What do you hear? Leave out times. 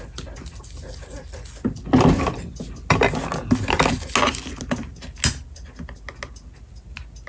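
Irregular small clicks and taps of hand tools and small metal parts being handled on a watchmaker's bench, in scattered clusters.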